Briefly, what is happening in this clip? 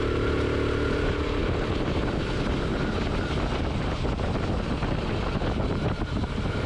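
Motorcycle riding along at road speed: the engine running steadily under heavy wind noise on the microphone.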